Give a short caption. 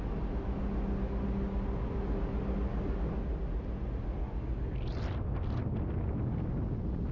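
Loud, steady low rumble of a ship's engine exhaust and machinery in and around the funnel.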